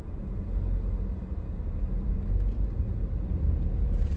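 Car engine and road rumble heard from inside the cabin, growing louder about half a second in as the car pulls away and drives on.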